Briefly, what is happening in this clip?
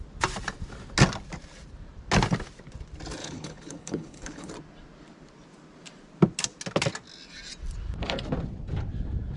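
Handling noise: irregular knocks and clatter of plastic pipe fittings and plastic tubs being picked up and set down.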